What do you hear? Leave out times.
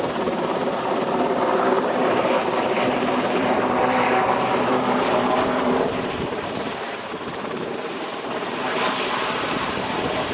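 Westland Sea King helicopter flying overhead, its twin turboshaft engines and rotors running.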